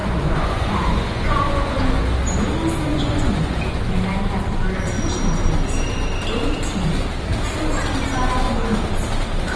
Chiayi Station, Chiayi City, Taiwan - Outside the station hall
Outside the station hall